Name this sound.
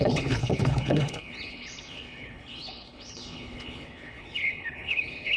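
hooves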